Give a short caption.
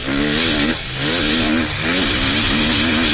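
KTM 250 EXC two-stroke enduro motorcycle ridden hard, heard from the rider's helmet.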